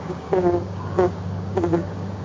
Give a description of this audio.
Towards the end of a soundwalk that myself and a colleague were leading as part of a field recording course, our little group ran into an apiarist who had been setting up a beehive in the University grounds as part of an architectural research programme. He was very talkative about this project and I was tired, so am ashamed to say that I zoned out from what he was saying. I was sort of idly staring into space and not really listening, when I noticed that a number of lovely fat, fuzzy bees were going in and out of a tiny hole in the soil. I think they are mining bees. I watched closely for a little while while the apiarist (oblivious!) carried on talking loudly about his research. I realised there was a hole close to where the bees were moving in and out of the ground which I could poke one of my omni-directional microphones into, and so I did this, and listened closely while what seemed to be three bumble bees came and went out of their wee dwelling in the ground.